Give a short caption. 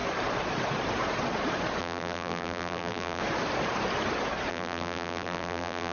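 Steady rushing of heavy rain and wet-road spray heard from a moving scooter, with no break or change.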